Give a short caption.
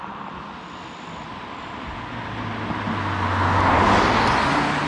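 Genesis G70 Shooting Brake's 2.0-litre turbo-petrol four-cylinder engine accelerating hard.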